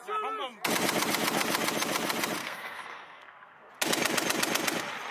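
Machine gun firing in bursts: the tail of one burst at the start, a burst of nearly two seconds about half a second in, and a shorter burst near the end, each trailing off in echo.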